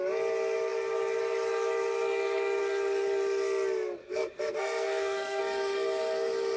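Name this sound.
steam locomotive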